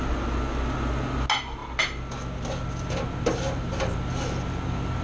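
Two sharp clinks of kitchenware, dishes or utensils knocking together, about a second and a half and two seconds in, then a few lighter knocks, over a steady background hum.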